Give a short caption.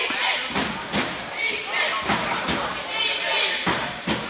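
Wheelchair rugby play in an echoing gym.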